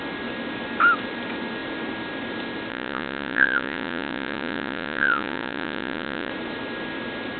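Newborn kittens mewing: three short, high, squeaky cries that fall in pitch, spread a couple of seconds apart.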